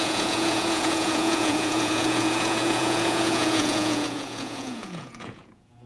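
Food processor motor running at full speed, puréeing mango and strawberries into jam. About four and a half seconds in it is switched off, and its pitch falls as it spins down and stops.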